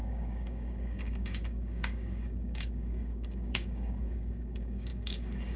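Small, sharp, irregular metallic clicks and ticks as a screwdriver works a screw in the side of a steel padlock body, the loudest click about four seconds in, over a steady low hum.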